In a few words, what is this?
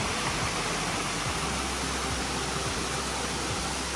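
waterfall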